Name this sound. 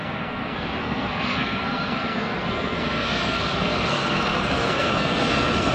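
jet airliner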